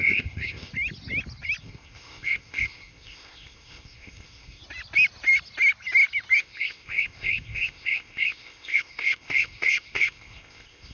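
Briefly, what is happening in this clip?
Young ducks peeping.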